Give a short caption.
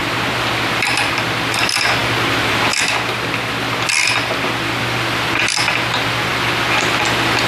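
A tap being worked by hand into a drilled bolt hole in a steel plate.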